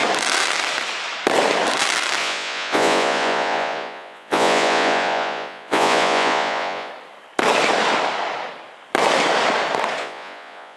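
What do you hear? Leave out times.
A Cube Fireworks Rampage 25-shot barrage cake firing shot after shot.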